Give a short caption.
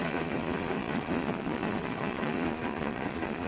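Union Pacific coal train's cars rolling past on steel wheels, a steady loud rumble that does not let up.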